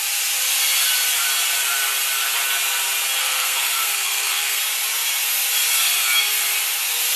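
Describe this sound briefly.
An angle grinder cutting steel plate, running continuously with its motor pitch sagging and recovering a couple of times as it bites into the metal.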